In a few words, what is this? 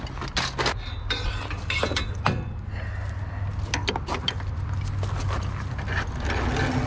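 hand tools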